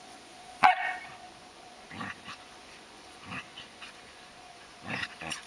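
Samoyed and Sheltie puppy play-fighting: one loud, sharp bark about half a second in, then several shorter, quieter barks.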